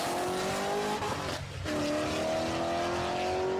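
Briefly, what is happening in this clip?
Chevrolet C7 Corvette's V8 accelerating hard through the gears.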